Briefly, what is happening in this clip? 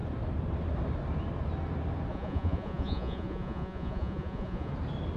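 DART light rail train running at a station.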